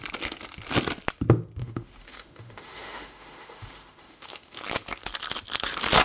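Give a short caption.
Foil wrappers of trading-card packs being torn open and crumpled in irregular bursts, with cards handled and slid into stacks on the table in between.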